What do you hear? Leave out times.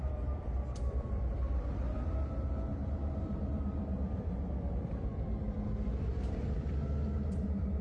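Two EMD GP38-series diesel-electric locomotives, NBSR GP38-3 2319 and GMTX GP38-2 2233, passing at close range behind a boxcar. Their diesel engines give a deep, steady rumble that grows as they come alongside, with wheels running on the rails and a high whine that wavers up and down.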